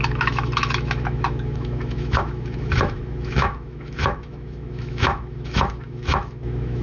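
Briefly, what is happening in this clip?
Chef's knife chopping garlic chives on a wooden cutting board.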